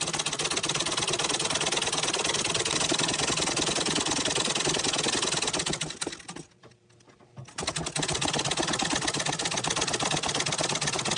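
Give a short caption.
Antique treadle sewing machine stitching fast, a steady rapid run of needle strokes as it embroiders.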